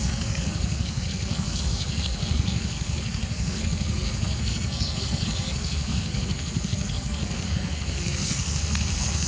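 Wind buffeting an outdoor microphone: a steady, fluttering low rumble, with faint high chirps now and then.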